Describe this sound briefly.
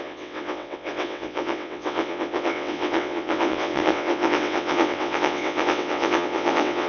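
Narrow-gauge steam train passing.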